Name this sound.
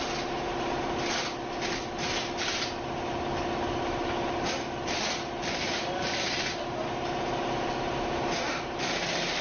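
air hose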